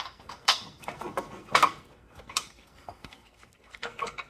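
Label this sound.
impact wrench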